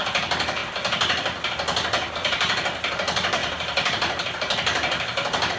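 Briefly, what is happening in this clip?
Homemade magnet-engine machine spinning fast in its aluminium frame: a steady, rapid mechanical clatter of its rotating parts.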